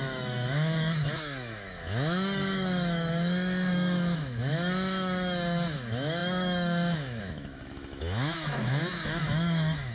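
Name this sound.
chainsaw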